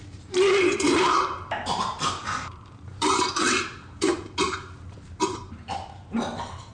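A man's loud fit of hacking throat noises, coughing and gagging, the two biggest about half a second in and a run of shorter ones after.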